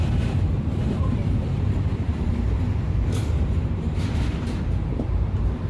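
V3A-93-M articulated tram running along its line, heard from inside the car: a steady low rumble of wheels on rails and running gear. A brief higher rushing noise comes about three seconds in.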